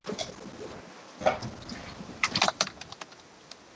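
Computer keyboard typing heard over a video call, with scattered key clicks and a quick run of louder clicks about two and a half seconds in.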